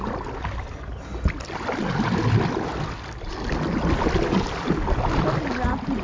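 Kayak paddles splashing and dipping into river water with repeated strokes.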